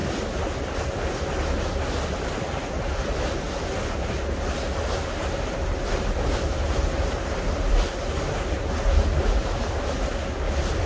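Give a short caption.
Wind rumbling on the microphone and water rushing along the hull of a small fishing boat under way, with a faint steady engine hum underneath.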